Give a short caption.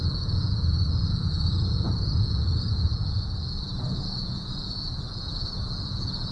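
Steady chorus of crickets, a continuous high trilling.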